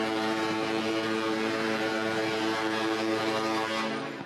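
A ship's horn sounding one long, deep, steady blast that stops about four seconds in.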